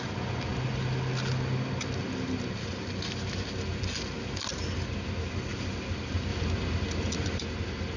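Room tone with a low steady hum and scattered faint clicks, and two sharper clicks, about four and seven seconds in.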